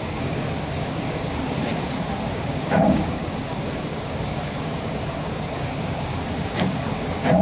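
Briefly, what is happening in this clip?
Veneer clipper running with a steady machine hum.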